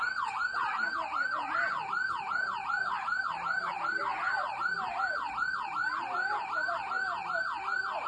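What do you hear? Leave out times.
Police siren on a yelp, rapid up-and-down sweeps repeating over and over without a break.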